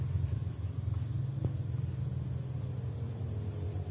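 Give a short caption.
A steady, high-pitched insect chorus over a low, steady rumble of distant traffic.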